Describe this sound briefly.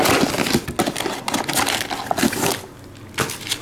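Plastic wrapping and foil trading-card packs being torn and crinkled by hand as a sealed box of football cards is unwrapped and its packs taken out, in irregular bursts of crackling and rustling.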